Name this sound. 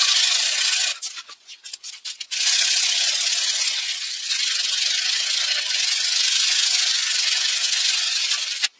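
sander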